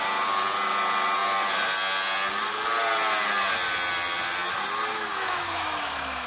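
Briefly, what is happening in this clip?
Parkside PMTS 180 A1 metal cut-off saw's motor spinning up and its 180 mm abrasive disc cutting through a rusty steel angle bar, a steady high whine whose pitch dips now and then as the disc bites.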